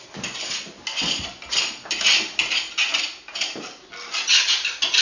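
Metal hammer scraping and knocking at carpet tack strips and leftover padding along the base of a wall, a quick, irregular run of clinks and scrapes about two to three a second, as the old carpet is stripped to make way for tiles.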